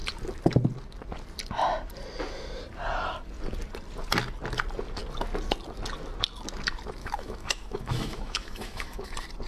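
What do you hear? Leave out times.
Close-miked chewing and biting of steamed garlic-and-chili abalone, with many wet mouth clicks and smacks throughout.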